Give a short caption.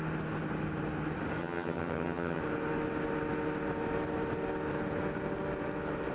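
Kawasaki Z1000 inline-four running through an Atalla 4-into-1 straight-pipe exhaust at steady highway cruising revs.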